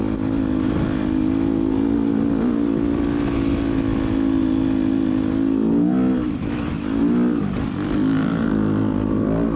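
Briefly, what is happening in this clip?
Yamaha dirt bike engine running under way, the pitch rising and falling several times as the throttle is opened and closed.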